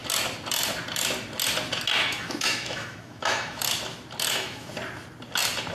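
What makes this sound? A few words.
ratchet wrench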